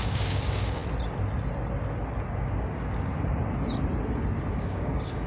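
Steady low rumble of distant city traffic, with a bird giving short high chirps, three of them about a second apart in the second half.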